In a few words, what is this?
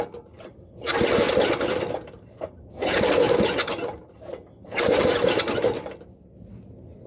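engine pull-starter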